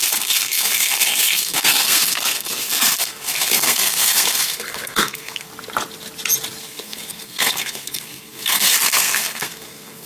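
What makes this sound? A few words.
packaging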